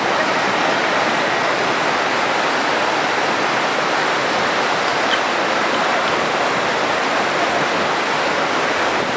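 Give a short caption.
Floodwater of a swollen mountain river rushing over rocks.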